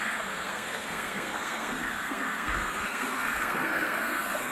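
Small waterfall spilling over rocks into a pool: a steady rush of falling water, swelling slightly about three and a half seconds in.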